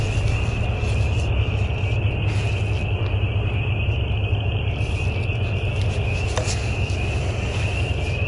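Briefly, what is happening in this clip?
Crickets chirping in a steady, continuous high trill over a low steady hum.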